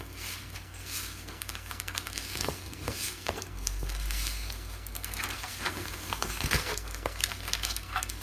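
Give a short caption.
Diamond painting canvas and its packaging crinkling and rustling as the rolled kit is handled, unrolled and smoothed flat by hand, in a run of irregular crackles.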